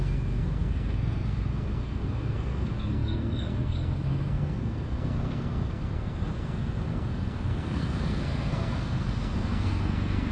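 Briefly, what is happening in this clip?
Steady street traffic noise of passing motor vehicles.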